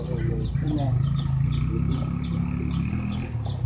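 Short wavering voice sounds near the start and about a second in, over a steady low rumble. A high chirping call repeats about three times a second in the background.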